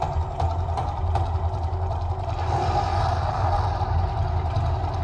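The Mirage volcano attraction erupting: a loud, steady deep rumble with scattered sharp cracks as its fire jets flare and its water plumes shoot up.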